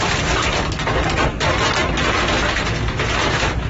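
A foil chip bag crinkling as it is pulled open and a hand rummages inside for chips, in short irregular crackles.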